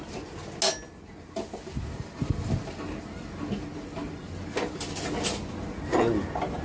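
Sharp clicks and light knocks of plastic panel switches being handled and pressed into a boat's helm console panel, the loudest click about half a second in.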